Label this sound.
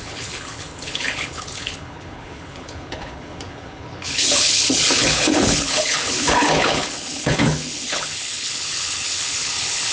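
running water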